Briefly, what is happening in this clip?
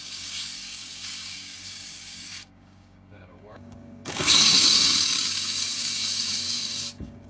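Compressed air blowing out of a travel trailer's faucets and toilet valve to clear the water lines: several loud bursts of hissing air with spitting water. Each burst starts and stops suddenly as a fixture is opened and closed, with short quiet gaps between.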